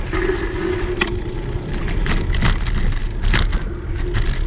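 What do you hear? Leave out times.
Wind rumbling on a bicycle-mounted action camera's microphone, mixed with the steady rolling noise of the bike's tyres on pavement. Scattered sharp clicks and knocks from bumps run through it.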